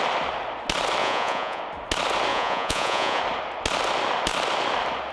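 Semi-automatic pistol firing a string of about seven shots, spaced roughly half a second to a second apart, each crack followed by a long echo that rings on until the next shot.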